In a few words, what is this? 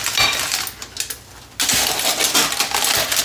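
aluminium foil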